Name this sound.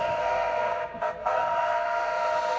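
steam whistle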